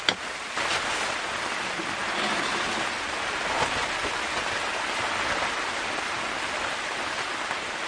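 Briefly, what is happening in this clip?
Rain falling steadily on the tent fabric, an even rushing patter.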